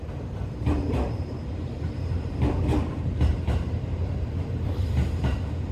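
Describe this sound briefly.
JR Central 313 series electric multiple unit pulling in alongside a station platform.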